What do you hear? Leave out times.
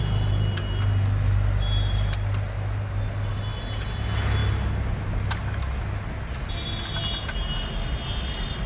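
Steady low rumble of road traffic.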